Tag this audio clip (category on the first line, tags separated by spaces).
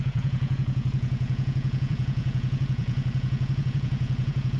Sound effects > Other mechanisms, engines, machines
Ducati Supersport Motorcycle